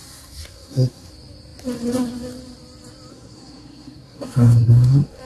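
Wild Asian honeybees (Apis cerana) buzzing at their nest entrance in a tree hollow. Bees flying close past the microphone make a low drone that comes and goes, clearest about two seconds in. A brief low hum about four and a half seconds in is the loudest sound.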